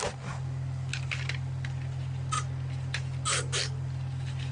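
Scattered small plastic clicks and taps as the cables and connectors of a laptop cooler's fans are handled and plugged in, the sharpest about a quarter second in, over a steady low hum.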